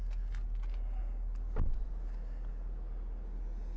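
A car door shutting once with a solid thump about one and a half seconds in, over a steady low rumble.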